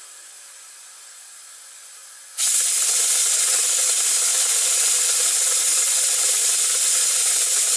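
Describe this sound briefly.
Compressed air hissing steadily through a gauge one three-cylinder model locomotive chassis as its air supply is opened.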